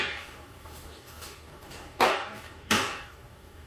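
Three short hissing squirts from an orange hand-pump sprayer of soapy water: one at the start, then two close together about two and three seconds in, each fading quickly.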